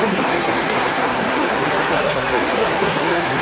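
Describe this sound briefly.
Steady rushing noise of a stream's flowing water.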